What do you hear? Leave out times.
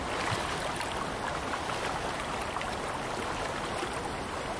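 Lake water lapping and splashing gently: a steady wash dotted with many small, irregular splashes.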